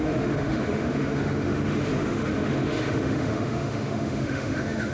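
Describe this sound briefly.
Mercedes-Benz Citaro Facelift city bus engine idling steadily, heard from just behind the bus.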